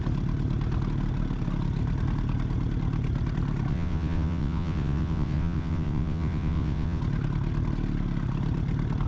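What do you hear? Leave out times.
Outboard motor running steadily at trolling speed, heard from on board the boat.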